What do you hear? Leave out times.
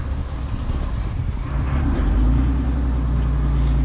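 The Dutch barge's inboard engine running with a steady low hum.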